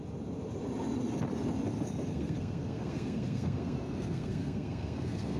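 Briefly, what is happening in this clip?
Diesel-hauled container freight train passing close by on the main line.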